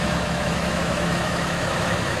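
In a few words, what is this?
tractor engine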